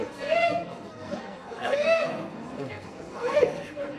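Speech only: untranscribed voices talking, heard as chatter.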